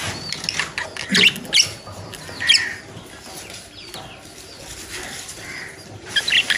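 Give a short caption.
Pet budgerigars chirping and chattering in short, scattered bursts of high chirps, with brief pauses between.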